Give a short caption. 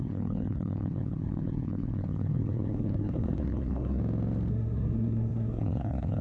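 Triumph Scrambler 1200 XC's parallel-twin engine running steadily at cruising speed.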